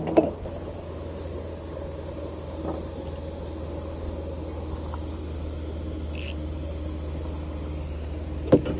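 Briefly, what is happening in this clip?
Insects droning steadily at a high, even pitch, with scattered sharp knocks and clatters from gear being handled in a wooden boat.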